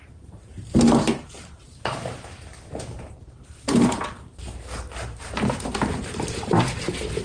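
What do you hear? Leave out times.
Food being handled in a large steel roasting pan: sharp metal knocks as the pan and a steel tray are set down and moved, and crinkling and rustling as vegetable pieces and a raw rabbit are placed by hands in rubber gloves.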